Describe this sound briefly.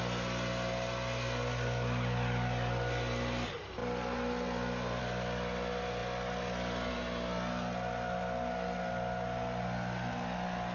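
Small gasoline engines of lawn-care equipment running at a steady speed.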